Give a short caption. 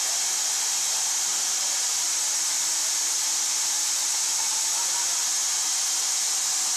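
Electric diamond core drill on a rig stand running under load as its core bit cuts into a concrete floor: a loud, steady whirring hiss over a motor hum whose pitch sags slightly a few times.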